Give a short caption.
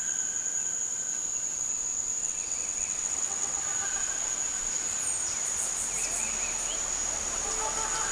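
Tropical rainforest ambience.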